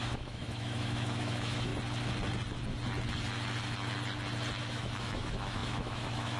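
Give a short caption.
Homemade helicopter's engine and rotor running at steady high power as it hovers low, a strong low drone with little change in pitch.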